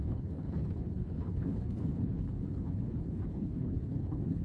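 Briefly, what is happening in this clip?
Airbus A320 cabin noise on final approach: a steady rumble of the engines and rushing air.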